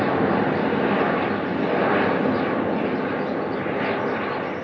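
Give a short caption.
Twin-engine jet airliner on approach with its landing gear down, passing low overhead.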